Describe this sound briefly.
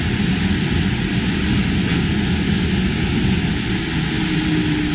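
Industrial laundry machinery running.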